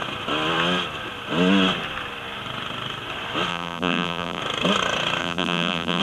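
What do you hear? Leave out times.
Husqvarna 125 two-stroke dirt bike engine revving up and falling back again and again in short throttle bursts, about a dozen times, with scattered knocks and rattles from the bike over rough ground.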